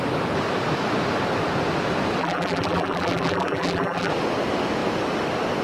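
A faint, steady rushing hiss that stays even throughout, with no distinct events.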